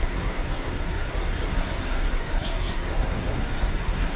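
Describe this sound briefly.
Steady low rumble of a car's engine and road noise heard from inside the cabin while driving on a wet road, with a hiss from the tyres on the wet surface.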